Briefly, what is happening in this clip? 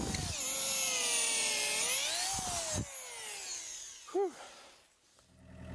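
Cordless drill boring a long bit through a wooden post, its motor pitch rising and falling again and again as the bit loads and frees.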